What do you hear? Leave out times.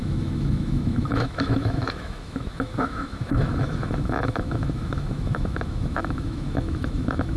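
Jet airliner cabin noise while taxiing after landing: a steady low rumble and hum with a faint high whine. Scattered clicks and knocks run through it.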